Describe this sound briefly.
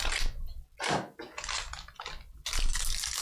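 Hands handling a Panini Donruss basketball hobby box and its foil card packs: an irregular run of crinkles, rustles and rips as packs are pulled from the box and a foil pack is torn open.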